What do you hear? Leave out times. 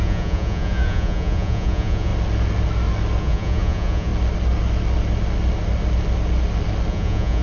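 A steady low hum with no change in level throughout.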